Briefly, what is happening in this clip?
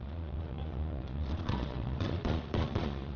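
Firework shells bursting in a display.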